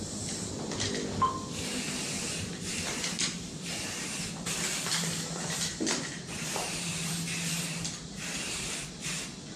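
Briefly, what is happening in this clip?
Aerosol spray-paint can hissing in repeated short bursts as paint goes onto the wall.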